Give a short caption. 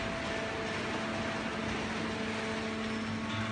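Horizontal hydraulic waste-paper baler running: steady machine noise with several steady hums from its motor and hydraulic pump.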